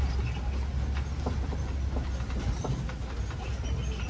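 Safari ride truck driving, a steady low rumble with scattered short knocks and rattles.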